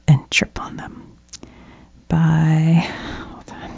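A woman's soft, near-whispered voice, with a drawn-out syllable on one steady pitch about two and a half seconds in.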